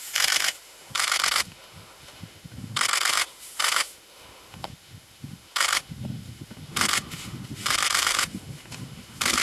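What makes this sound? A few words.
camera shutter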